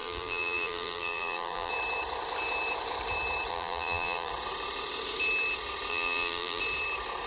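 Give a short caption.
Radio-controlled model hydraulic excavator and tipper truck working: a steady mechanical whine with engine-like rumble all through.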